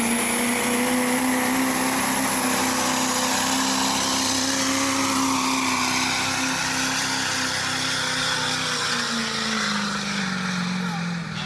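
GMC diesel pickup pulling a sled, its engine held at high revs under full load with a high whistle above it. The engine note stays steady for most of the pull, then drops in pitch near the end as the truck slows under the sled.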